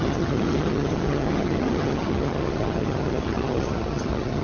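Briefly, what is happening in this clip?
Sea waves washing onto the shore, with wind blowing over the microphone.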